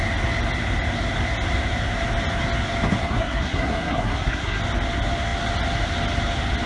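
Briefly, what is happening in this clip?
Inside a running MTR East Rail Line MLR (Metro-Cammell) electric train: loud, steady rumble of wheels and running gear, with a strong traction-motor whine whose two tones rise slowly in pitch as the train gains speed.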